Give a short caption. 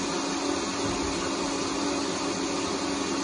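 Countertop blender running at high speed, puréeing boiled chiles into a liquid red sauce: a steady whir with a hum.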